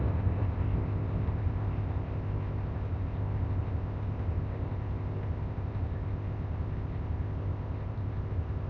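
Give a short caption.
Tri-axle dump truck's diesel engine running steadily under the raised, emptying bed.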